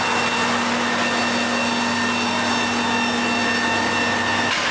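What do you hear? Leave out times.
Fire engine's engine driving its water pump, a steady mechanical drone with a constant whine over it.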